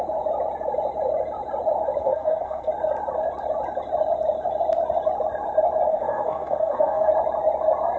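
Fire engine running steadily at close range, an even mechanical drone with no break or change.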